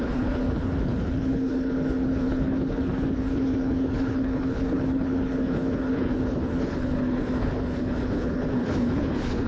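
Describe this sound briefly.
Jet ski engine running at a steady cruising speed, its pitch holding nearly constant, over a rush of wind and water noise.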